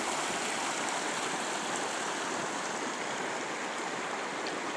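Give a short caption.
Mountain river rushing over rocks and small rapids.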